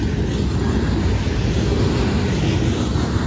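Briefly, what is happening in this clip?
Freight cars (covered hoppers and tank cars) rolling past close by.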